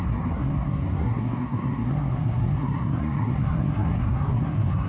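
Distant Airbus A330-200 jet engines rumbling low and steady as the airliner moves on the runway.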